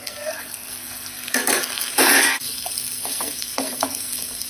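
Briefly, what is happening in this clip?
Spatula stirring and scraping in a frying pan as prawns, carrots and green peas fry, with sizzling and a few sudden strokes.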